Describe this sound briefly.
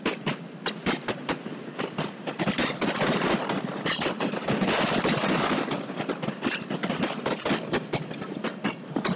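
Empty intermodal double-stack well cars of a freight train rolling past close by, the wheels clacking over the rails in a rapid, uneven run of sharp clicks over a steady rumble.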